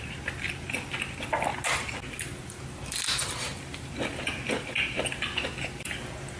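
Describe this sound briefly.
Close-miked eating of a saucy seafood boil: wet chewing and mouth sounds, broken by scattered short, sharp crackles and smacks.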